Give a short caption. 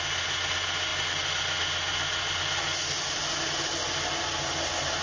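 Burr King belt grinder running steadily while a steel knife blade, held in a tapering jig, is ground against the belt on the platen.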